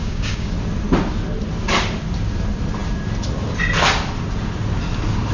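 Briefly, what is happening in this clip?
Supermarket ambience: a steady low hum, with scattered clicks and knocks and a few short high beeps.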